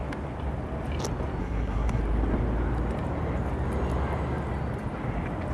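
Steady outdoor background noise: a low, fluctuating rumble with hiss, swelling a little in the middle, and a few faint clicks.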